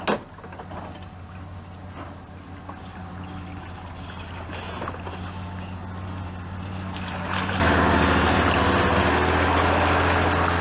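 Pickup truck engine running steadily with a low hum, then revving up about seven and a half seconds in as it pulls the empty boat trailer up the launch ramp, easing off near the end. A sharp knock about half a second in.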